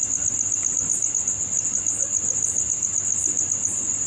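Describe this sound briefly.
Insects trilling steadily on one high pitch with a fast pulsing rhythm.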